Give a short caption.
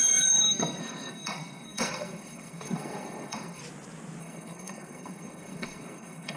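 Metal hand tools clinking.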